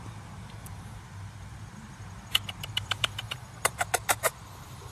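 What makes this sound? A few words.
chipmunk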